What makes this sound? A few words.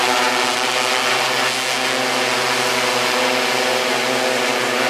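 quadcopter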